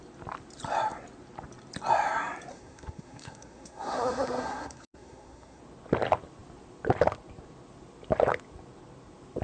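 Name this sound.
gulping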